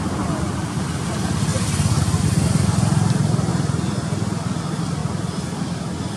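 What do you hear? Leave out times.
Outdoor background of traffic.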